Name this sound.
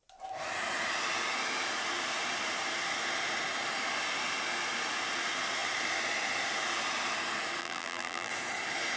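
hair dryer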